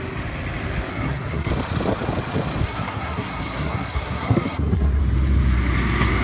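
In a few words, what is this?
vehicle engine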